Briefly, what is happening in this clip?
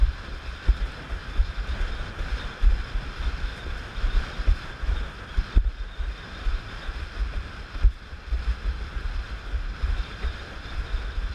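Wind buffeting an action camera's microphone in an uneven, fluttering rumble while a windsurf board planes across choppy water, with a steady hiss of water and spray rushing past the hull.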